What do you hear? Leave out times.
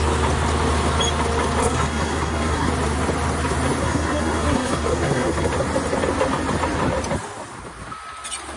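Heavy construction machine's diesel engine running steadily.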